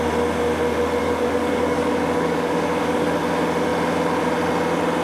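Bobcat skid steer's Doosan D24 common-rail diesel engine running steadily at high throttle, loaded by its engaged auxiliary hydraulics, with a steady high tone over the engine note.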